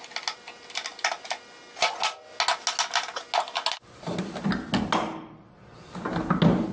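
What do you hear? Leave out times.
Hand tools working a bolt in a wooden pedal arm of a retracting-caster stand.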